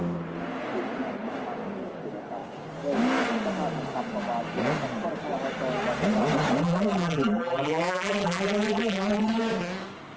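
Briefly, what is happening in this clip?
Rally cars passing one after another at full throttle, engines revving hard with pitch climbing and dropping at each gear change and lift.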